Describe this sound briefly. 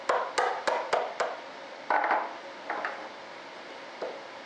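Hammer tapping a pry tool wedged under a parting board to work it loose from a mold, in irregular clusters of sharp, light taps with short pauses between.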